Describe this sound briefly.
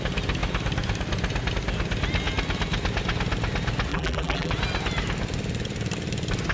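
Antique steam traction engine working under load pulling a gang plow, its exhaust chuffing in a rapid, steady beat.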